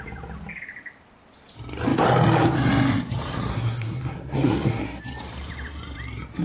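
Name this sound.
lion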